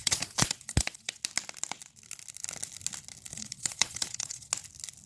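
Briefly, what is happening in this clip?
Campfire crackling: burning wood gives off a dense run of sharp crackles and snaps, with a few louder pops standing out.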